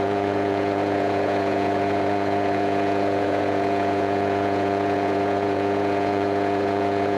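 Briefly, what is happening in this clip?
Kolb Kolbra ultralight's engine and propeller droning steadily at constant cruise power, heard from inside the open-framed cockpit, with an even rush of airflow noise over the airframe. The pitch holds unchanged.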